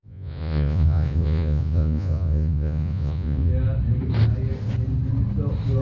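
Voices talking over a loud, steady low rumble.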